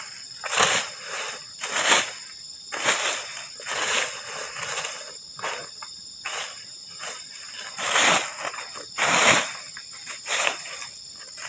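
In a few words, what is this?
leaf rustling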